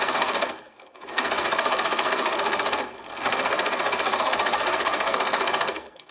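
Bernina Aurora 440 QE sewing machine running at a fast, even stitch through coils of fabric-wrapped rope. It pauses briefly about half a second in, slows for a moment just before four seconds, and stops near the end.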